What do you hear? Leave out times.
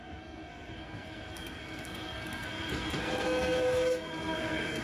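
Chichibu Railway Deki 108 electric locomotive hauling 12-series passenger coaches, growing louder as it approaches and passes.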